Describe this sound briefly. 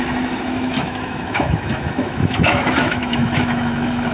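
Komatsu PC78UU mini excavator's diesel engine and hydraulics running steadily while digging soil.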